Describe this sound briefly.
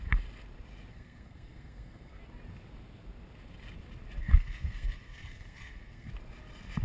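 Footsteps and gear rustling in dry leaf litter, with a few sharp clicks and knocks.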